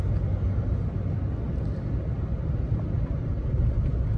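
A 2013 GMC Sierra 2500 HD pickup on the move: a steady low rumble of engine and road noise heard from inside the cab.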